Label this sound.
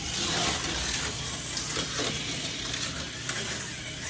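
slot car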